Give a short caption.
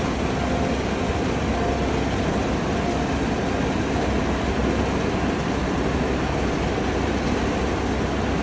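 New Holland combine harvester running under load: a steady, dense engine and machinery noise.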